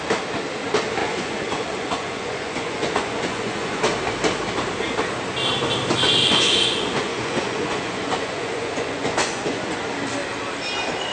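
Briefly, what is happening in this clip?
Indian Railways express passenger coaches passing at speed: a steady wheel-on-rail rumble with rapid clickety-clack of the wheels over the rail joints.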